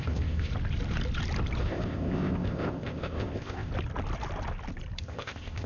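Wind buffeting the microphone over water slapping and splashing against a kayak's hull, with many small sharp splashes throughout.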